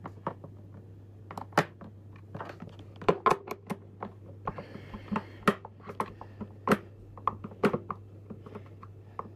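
Hand screwdriver tightening screws into the plastic housing of a Henry vacuum cleaner's motor unit: irregular sharp clicks and taps of the tool against the screws and plastic, with a brief scratchy rasp about halfway through.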